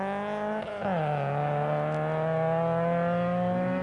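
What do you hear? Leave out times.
Vauxhall Astra GSi Group N rally car's four-cylinder engine driven hard, its note climbing repeatedly under acceleration and dropping sharply at each gear change and lift for a corner.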